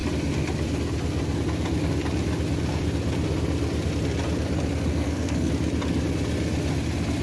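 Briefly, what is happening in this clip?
Small stationary engine of a coconut-husk shredder being hand-cranked and started.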